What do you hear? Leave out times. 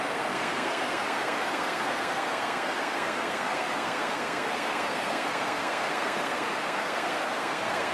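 Whitewater rapids of a mountain river rushing over boulders: a loud, steady rush of water that does not change.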